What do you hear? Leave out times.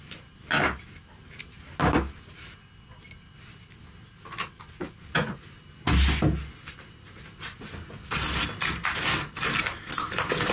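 Scattered metallic clicks and knocks from handling a rusty steel hand vise and hand tools.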